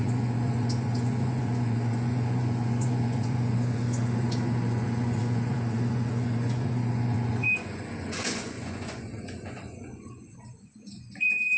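Whirlpool automatic top-load washing machine running with a steady motor hum, on its newly replaced controller board. About two-thirds of the way in the control panel beeps once and the hum stops, followed by a single sharp click. Near the end the panel gives a longer beep.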